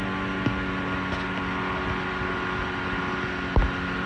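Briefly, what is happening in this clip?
Radio-controlled scale model Raiden fighter plane flying overhead, its motor and propeller giving a steady drone.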